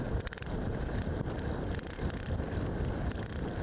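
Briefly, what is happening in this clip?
Camera strapped to a road bike's seatpost rattling hard in its mount, a dense steady clatter mixed with wind rush and tyre noise on asphalt as the bike descends.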